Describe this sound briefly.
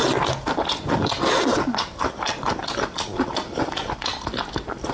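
Close-miked chewing of skewered meatballs in spicy sauce: many sharp mouth clicks and smacks throughout.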